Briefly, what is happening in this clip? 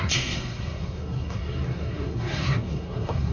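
Power drill running with a 3/16-inch bit, drilling out a broken-off bolt in an engine's cylinder head.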